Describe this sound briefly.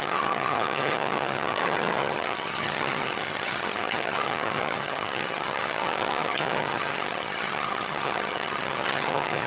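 Busy bowling centre: a steady murmur of many voices, with the rumble of bowling balls rolling down the lanes and a few sharp clatters of pins.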